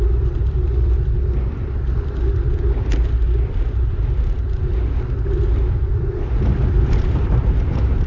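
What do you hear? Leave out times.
Steady wind noise buffeting the microphone of a camera on a moving bicycle: a low rumble with a faint hiss above it.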